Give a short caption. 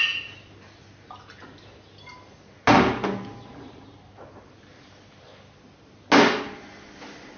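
A glass vodka bottle and drinking glasses knocking and clinking against a tabletop.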